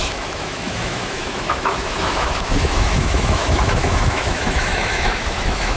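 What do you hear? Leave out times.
Gusty wind in the tail of Hurricane Idalia, rumbling and buffeting against the microphone in uneven gusts, with a steady rush of wind behind it.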